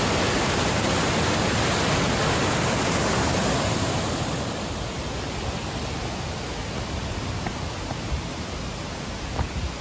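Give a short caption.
Steady rushing of falling water from a waterfall and cascading mountain stream, a dense even hiss.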